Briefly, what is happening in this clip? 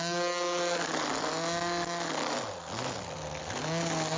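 String trimmer (weed eater) motor running steadily at high speed.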